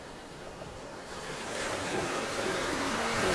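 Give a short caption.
Small ocean waves breaking and washing up the beach.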